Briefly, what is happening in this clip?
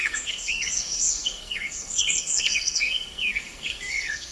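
Woodland birdsong: many short, quick, downward-sliding chirps and whistles from several birds.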